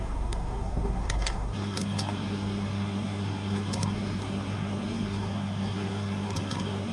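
A steady electrical hum and hiss, with a few faint sharp clicks and taps as a plastic gel pen and small candies are handled. The hum changes about two seconds in.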